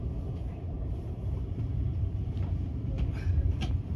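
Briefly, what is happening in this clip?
Passenger train running along the track, heard from inside the carriage: a steady low rumble.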